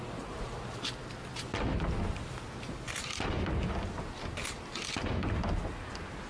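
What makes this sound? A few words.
door knock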